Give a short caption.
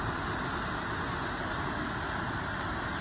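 Large waterfall pouring steadily over a rock ledge.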